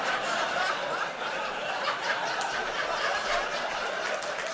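A large theatre audience laughing together at a punchline, a steady wash of many voices.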